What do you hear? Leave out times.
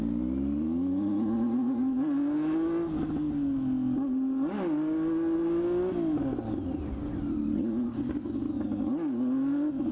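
Several motorcycles with loud aftermarket exhausts revving up and down, their engine notes overlapping and rising and falling again and again.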